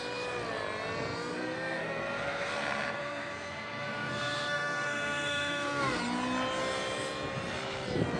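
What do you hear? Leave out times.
Align T-Rex 700 radio-controlled helicopter in flight: a steady high whine of rotor and drivetrain with many overtones, dipping and recovering in pitch several times.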